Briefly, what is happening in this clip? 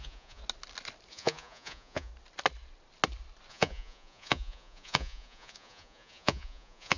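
Hatchet chopping into a wooden pole: sharp wooden chops, each with a dull thud. A few spaced strikes come first.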